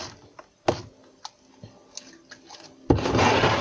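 Light handling noise on a tabletop, with a couple of faint taps, then a loud rustling scrape for about a second near the end.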